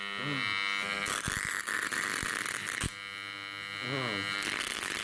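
A microwave-oven transformer rewound with a few turns of thick wire for high current, buzzing as its leads arc against a tin can and burn through the lid. Spells of loud crackling and sputtering with sharp snaps alternate with stretches where the steady electrical buzz stands out.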